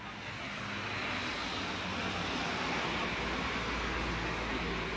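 Steady road traffic noise, a low rumble under a wash of hiss.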